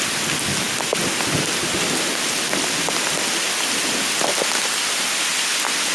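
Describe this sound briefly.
Steady rain falling, with scattered sharp drops striking close to the microphone.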